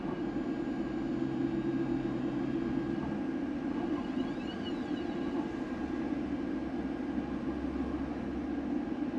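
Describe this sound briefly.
Phrozen Shuffle resin 3D printer running mid-print: a steady machine hum.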